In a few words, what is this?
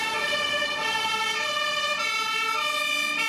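fire engine siren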